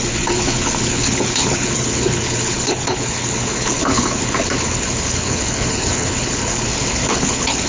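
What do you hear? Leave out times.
Chicken pieces with potatoes and pineapple chunks cooking in their juices in a pot, a steady sizzling hiss, while a utensil stirs them and knocks sharply against the pot now and then.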